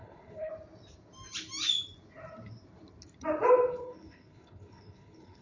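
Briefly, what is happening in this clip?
Dogs barking in a shelter kennel.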